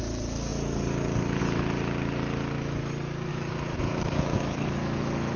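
Brine sprayer's engine running steadily and driving the pump, with a hiss of brine jetting from the spray-boom tips.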